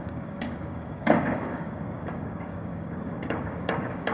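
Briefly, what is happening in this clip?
Steady city background noise from the rooftops, broken by an irregular series of sharp knocks and bangs.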